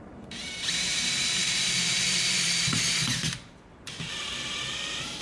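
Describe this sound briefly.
DeWalt cordless drill/driver running in two bursts while driving screws into a steering wheel assembly.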